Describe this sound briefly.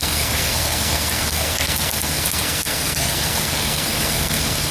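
Grey squirrel cracking sunflower seed shells with its teeth: irregular small crisp clicks over a steady hiss.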